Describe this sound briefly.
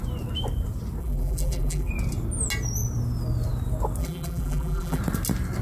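Aseel chickens feeding from a steel bowl: scattered sharp taps of beaks pecking grain off the metal, with soft clucking.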